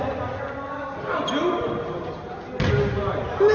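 Basketball bouncing on a court: two sharp thuds about three seconds apart, among background voices.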